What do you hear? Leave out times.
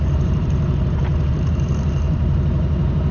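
Harley-Davidson motorcycle's V-twin engine idling steadily.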